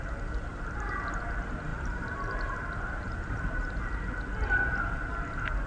Stolbergallee, Paderborn, Deutschland - Unter Wasser am Rothebach
where
you are not supposed
to go
but unter
the most beautiful play of
water and light
a bridge
between
pleasure and pleasure
even the dogs
won't notice you
Nordrhein-Westfalen, Deutschland, 12 July 2020